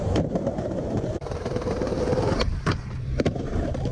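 Skateboard wheels rolling over stone pavement, with sharp clacks of the board popping and landing: one early, then several in quick succession over the last second and a half.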